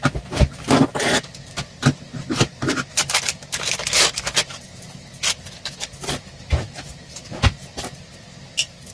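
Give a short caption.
Handling sounds of a 3D pen kit being unpacked on a wooden desk: scattered clicks and taps of small plastic parts and filament coils set down.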